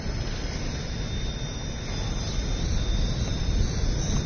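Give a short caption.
Wind buffeting the microphone as a steady low rumble.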